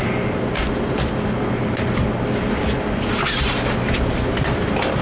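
A handful of faint, scattered clicks of clear plastic trading-card cases knocking together as a stack of cased cards is handled, over near-silent room tone.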